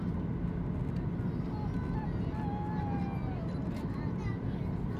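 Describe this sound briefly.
Steady cabin drone of a Boeing 737-800 on approach with flaps extended: its CFM56 turbofans and the airflow over the fuselage make an even, deep noise. Faint passenger voices sound through it.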